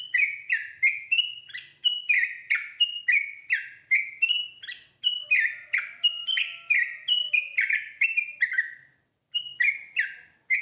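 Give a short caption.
Yellow-vented bulbul (trucukan) singing loud and clear.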